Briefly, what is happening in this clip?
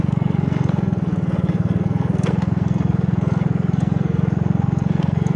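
Small motorcycle engine running steadily at low speed.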